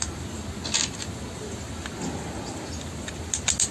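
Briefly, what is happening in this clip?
Scattered small clicks and taps of hard plastic and metal parts as a Bosch GSR 12-2 cordless drill's two-speed gearbox is handled and fitted together.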